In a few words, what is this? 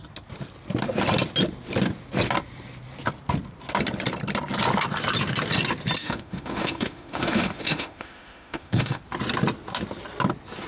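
tools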